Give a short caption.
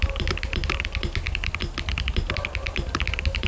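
Typing on a Cheap60 mechanical keyboard with Glorious Panda tactile switches, ePBT keycaps and PE-foam and Tempest mods.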